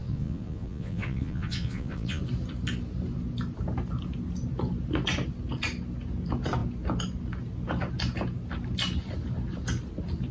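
A person eating seafood boil close to the microphone: faint chewing with irregular soft wet clicks and mouth smacks, a few a little louder, over a faint steady low hum.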